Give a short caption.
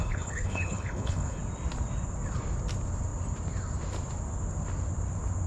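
Tropical forest ambience.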